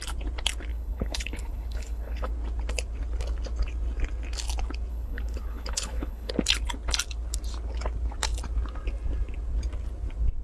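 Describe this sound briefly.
Close-up biting and chewing of crisp-crusted round pastry puffs: many short crunchy crackles coming quickly and irregularly, over a steady low hum.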